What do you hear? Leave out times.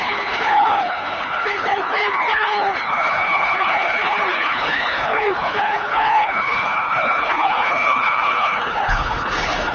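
Many voices shouting and cheering at once, overlapping so that no words come through.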